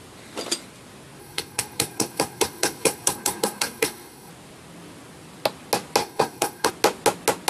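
Small ball-peen hammer tapping the front cap back onto a lock cylinder held in a bench vise, metal on metal. There are two runs of quick, light, even taps, about four or five a second, with a short pause between.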